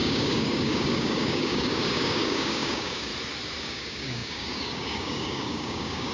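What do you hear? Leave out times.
Ocean surf breaking and washing up a sandy beach in a steady rush, swelling loud and easing off in long surges as the waves come in and draw back.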